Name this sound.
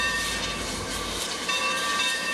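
steam locomotive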